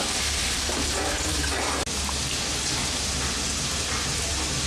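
A hand squeezing and kneading wet grated coconut in a steel bowl of water, squelching and dripping as the coconut milk is pressed out. The squelching comes in bursts for about two seconds, breaks off suddenly, and is followed by a steadier hiss.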